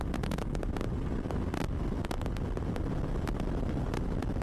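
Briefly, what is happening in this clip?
Wind buffeting the microphone over the engine and road noise of a motorcycle being ridden at road speed.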